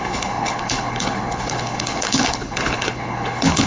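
Plastic comic packaging being handled on a table: scattered light clicks and taps, a few closer together about two seconds in and a slightly louder cluster near the end.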